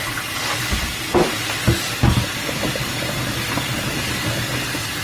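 Kitchen faucet running, the stream splashing into a plastic tub of blueberries in water in the sink, with a few short knocks a little under halfway in.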